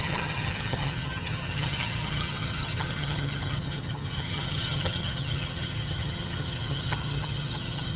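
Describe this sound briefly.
A motor running steadily, a layered whine over a low rumble, as the toy RC rock crawler drives over rough dirt.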